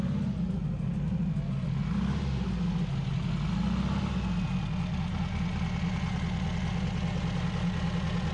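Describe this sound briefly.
Turbocharged VW Beetle engine idling.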